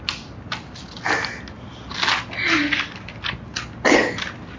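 A person chewing and biting into a hamburger: irregular soft mouth and crunching noises, the loudest a little after four seconds in.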